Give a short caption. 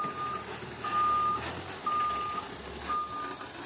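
Reversing beeper on an old Toyota Dyna dump truck backing up with a full load of fill.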